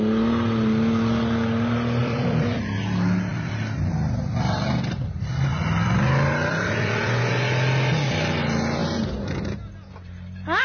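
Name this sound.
SUV engine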